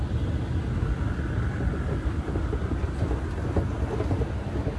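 Steady low rumble of an underground MRT station, heard while riding an escalator.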